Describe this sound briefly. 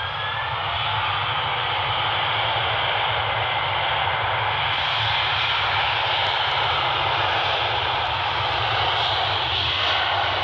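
Aeroplane engines at take-off power: a loud, steady rushing noise over a low rumble.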